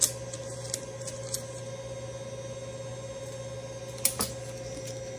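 A few light clicks and rustles of a baseball card being slipped into a clear plastic sleeve, heard about a quarter second in, near four and a half seconds and just before the end, over a steady low hum.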